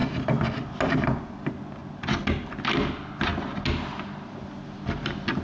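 Irregular light clicks and taps of chrome bath-mixer fittings being handled as the union nuts are threaded by hand onto the wall connectors.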